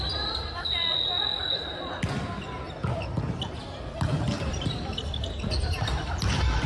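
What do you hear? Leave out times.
Indoor volleyball play echoing in a sports hall.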